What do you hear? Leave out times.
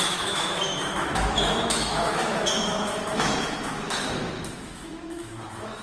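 Table tennis rally.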